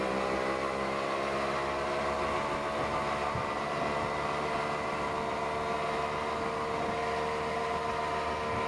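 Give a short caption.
Yamaha 60 hp outboard motor running a small boat under way, over the rush of its wake.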